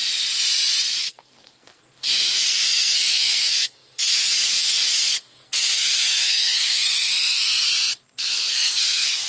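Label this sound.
spray can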